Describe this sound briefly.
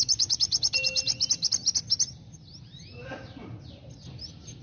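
Young male sunbird, the 'kowul' of Indonesian bird keepers, singing: bouts of fast, high-pitched rattling trills of rapid repeated notes, broken by short pauses and scattered single chirps.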